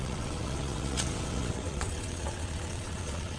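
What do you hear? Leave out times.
Excavator's diesel engine running steadily as its attachment holds a seawall piling.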